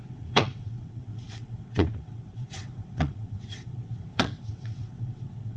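Thick cardboard board-game track tiles being set down and tapped onto a table: four sharp taps about a second apart, with fainter handling sounds between.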